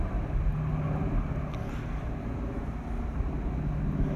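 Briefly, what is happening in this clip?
Piston-engined WWII-era propeller aircraft droning overhead, the engine pitch shifting slightly as they fly past.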